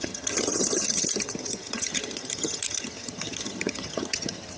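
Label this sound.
kindling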